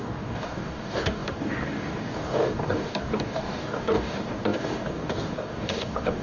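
Singer Heavy Duty sewing machine mechanism turned slowly by hand with the bobbin area open: scattered, irregular faint clicks and ticks from the rotary hook and needle bar as the thread is carried around the hook, over a steady low hum. The thread passes cleanly around the hook this time.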